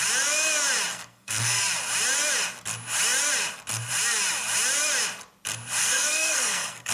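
Shimano Dendou-maru Beast Master 9000 electric fishing reel's motor running a programmed jigging pattern, winding line in stroke by stroke. About six short spells of motor whine, each rising and then falling in pitch, with brief pauses between them.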